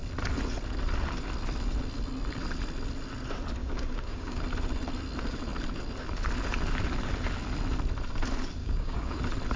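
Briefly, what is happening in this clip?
Mountain bike riding down dirt singletrack: a steady rush and low rumble of tyres rolling over dirt and fallen leaves, with frequent small clicks and rattles from the bike.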